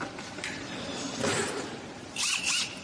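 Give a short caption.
Cordless drill-driver spinning in short bursts as it backs bolts out of an electric scooter's front fork.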